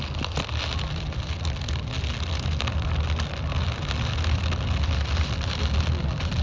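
Inside a moving car in a heavy thunderstorm rain: a low rumble of the car on the road, with rain hitting the windows and roof in scattered small ticks, growing slowly louder.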